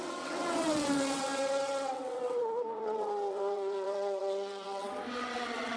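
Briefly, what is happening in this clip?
Racing car engines at high revs, the pitch repeatedly climbing and dropping with gear changes and lifts for corners.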